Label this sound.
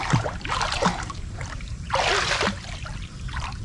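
water splashing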